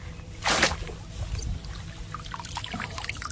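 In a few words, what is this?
water splash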